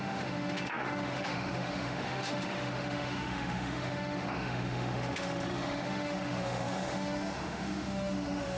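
Caterpillar 315D L excavator's diesel engine running steadily while the bucket dumps a load of dirt into a steel dump-truck body. Several sharp knocks and clanks come over the engine in the first half, the first the loudest.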